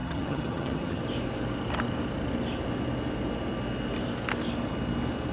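A cricket chirping in short, evenly spaced chirps, a little faster than one a second. Two light clicks come through, one about one and a half seconds in and one later.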